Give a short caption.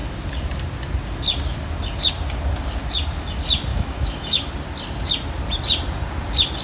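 House sparrows chirping.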